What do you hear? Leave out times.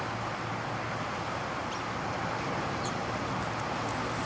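Garden ambience: a steady faint hiss, with a few faint, short high-pitched bird chirps now and then.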